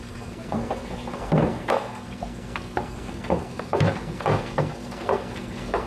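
Hard plastic knocking and scraping as the blue pump tube is twisted and screwed into the underside of a plastic Tower Garden base lid: a run of irregular short knocks and scuffs, with a few louder knocks from about one and a half seconds in.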